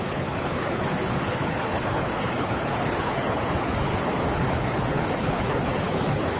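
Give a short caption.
River water rushing steadily: a loud, even hiss of flowing water.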